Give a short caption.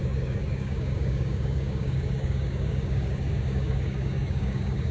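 Cessna 152's four-cylinder Lycoming engine and propeller droning steadily in flight, heard from inside the cabin as a constant low hum.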